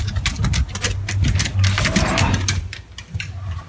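Handling noise from a hand-held phone camera being carried while walking: an irregular run of small clicks, knocks and rustles with footsteps, over a low steady hum.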